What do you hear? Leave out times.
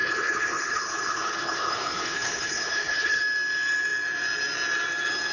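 Bandsaw running and cutting through a wooden piece: a steady sawing noise with a constant high tone.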